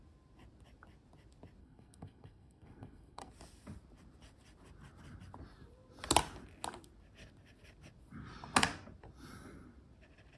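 Thick drawing pencil scratching on paper in short, faint strokes, with two louder, sharper strokes about six and nine seconds in.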